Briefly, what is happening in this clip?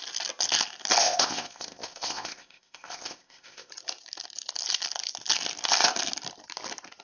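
Foil wrappers of Bowman's Best baseball card packs crinkling as the packs are torn open and handled, in irregular bursts with short pauses.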